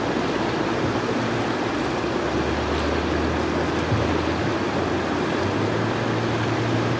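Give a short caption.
Potomac River water rushing steadily over boulders and shallow rapids, with a low hum underneath that shifts pitch a few times.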